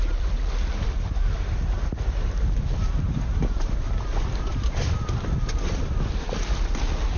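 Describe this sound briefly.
Wind buffeting the camera microphone: a loud, steady low rumble, with sea water washing against the rocks underneath.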